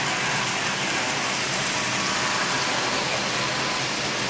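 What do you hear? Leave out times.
N-scale model trains running on the layout: a steady rolling hiss of small metal wheels on the track, with a low steady hum under it.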